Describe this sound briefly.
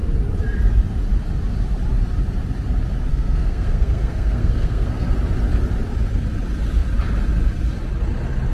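Street noise with motor traffic running by: a steady low rumble.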